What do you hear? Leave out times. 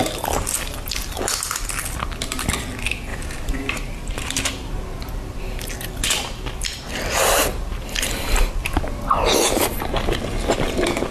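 Eggshells being cracked and peeled off eggs by hand: a dense, irregular run of small crackles and clicks as the shell breaks away, with a few louder crunchy stretches.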